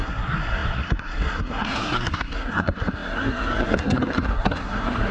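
2023 Yamaha YZ250 two-stroke dirt bike engine revving up and down as it is ridden hard along a rough trail, its pitch rising and falling with the throttle. Sharp knocks and clatters from the bike hitting bumps come through again and again over a steady low rumble.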